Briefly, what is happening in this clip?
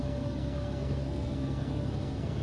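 Steady engine and road noise inside a moving truck's cab: a low drone with a faint steady whine above it.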